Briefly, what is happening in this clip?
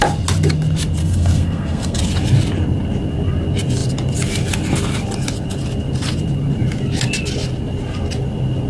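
Paper pages of a small handmade journal being handled and turned: soft rustles and light taps.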